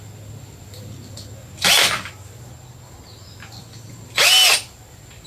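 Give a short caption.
Power drill driving screws through rubber tyre strips in stop-start bursts. There is a short burst.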